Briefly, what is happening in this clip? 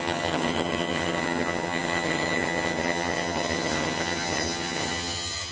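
Intermodal freight cars, carrying containers and trailers, rolling past close by with continuous wheel-and-rail noise.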